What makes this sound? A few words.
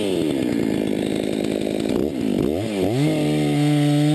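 chainsaw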